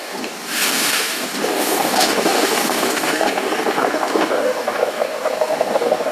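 Food cooking in a pan on the stove, a steady sizzling, bubbling crackle that swells up about a second in and carries on, with a single light knock a little after two seconds.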